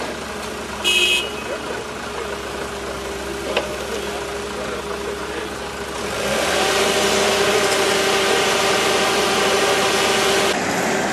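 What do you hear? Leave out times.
Diesel engines of cable-logging yarders and a log loader running steadily under load.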